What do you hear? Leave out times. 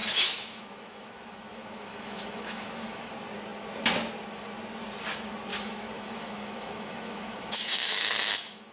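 Steel flat bar and a metal square clinking and clattering as they are set down and moved on a steel welding table.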